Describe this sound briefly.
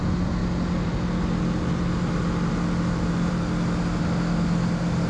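Kawasaki Z650's parallel-twin engine running at a steady, even pace under way, its note rising and falling slightly.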